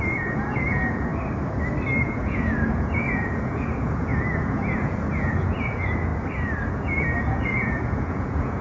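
A small animal's repeated chirping call: short notes that fall in pitch, about two a second, stopping shortly before the end, over a steady low background hum of outdoor noise.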